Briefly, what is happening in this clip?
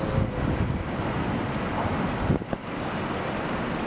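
Loud, steady city street noise: a dense rumble of traffic.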